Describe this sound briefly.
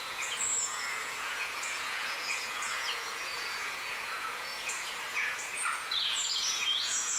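Forest ambience: many birds chirping and calling over a steady high background hiss.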